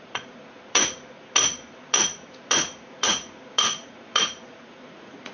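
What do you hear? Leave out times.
Hammer striking a chisel: one light tap.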